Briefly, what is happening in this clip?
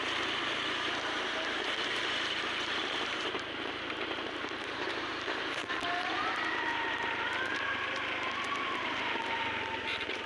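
Motorcycle ride with the engine running steadily under constant road and wind noise. A person's voice comes and goes over it several times.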